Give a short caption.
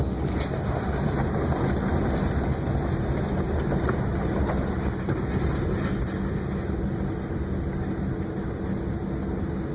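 Vehicle engine and tyre noise heard from inside the cab while driving a sandy dirt trail.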